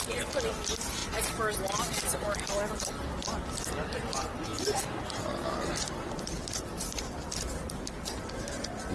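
Street ambience heard while walking a city sidewalk: a steady low rumble with faint voices of passers-by, and frequent short clicks and taps from close to the microphone. A man's voice starts near the end.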